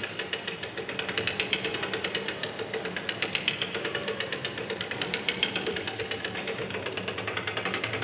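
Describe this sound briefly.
Coins clicking into the coin slide of a penny-pressing souvenir machine.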